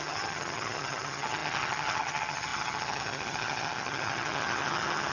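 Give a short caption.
Single-cylinder diesel engine of a two-wheel power tiller running steadily as it hauls a trolley loaded with straw, with people's voices over it.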